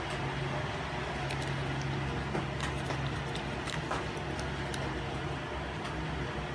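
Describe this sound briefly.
Scattered short clicks and taps of a small plastic butter cup being handled as butter is squeezed and spread onto hotcakes in their box, over a steady low hum.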